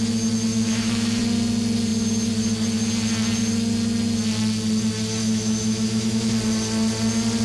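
Quadcopter drone's electric motors and propellers running steadily as it hovers, heard loud and close from a camera mounted on the drone: a low hum with a thin high whine above it. The hum wavers a little about halfway through.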